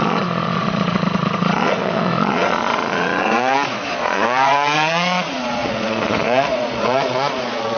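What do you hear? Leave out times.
Small 100cc ATV engine with a CVT (Dr.Pulley HiT clutch and SR1512 sliding rollers) revving up and down repeatedly as the quad accelerates and slows.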